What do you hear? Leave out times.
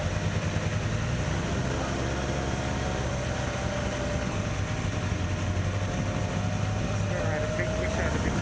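Motorcycle engine running at low speed as the bike rolls slowly.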